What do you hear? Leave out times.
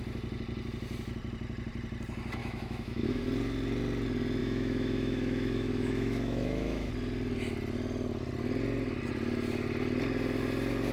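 KTM dual-sport motorcycle engine running on a dirt ride.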